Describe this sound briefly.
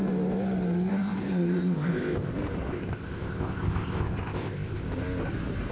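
Dirt bike engine under way on a sand trail, its pitch rising and falling again and again with throttle and gear changes. Wind rushes steadily over the microphone throughout.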